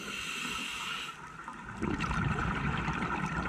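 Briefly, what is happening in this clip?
Scuba diver breathing through a regulator, heard underwater through the camera housing.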